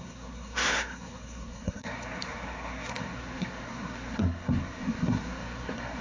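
Handling noises while an eye is rinsed with saline from a plastic squeeze bottle and a towel is pressed to the face: a short rush about half a second in, then a cluster of sharp knocks and taps, the loudest a few seconds later.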